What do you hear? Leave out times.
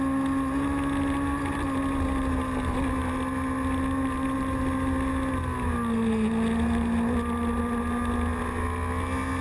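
Racing motorcycle engine heard from an onboard camera at speed.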